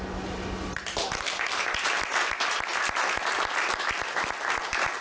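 Audience applauding, breaking out about a second in with many hands clapping.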